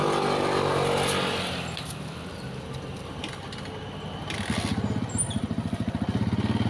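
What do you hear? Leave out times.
Motor vehicles passing on the road.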